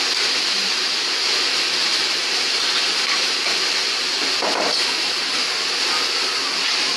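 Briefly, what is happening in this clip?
Steel ladle scraping and clinking against a stainless-steel kadhai while paneer and vegetables are stir-fried.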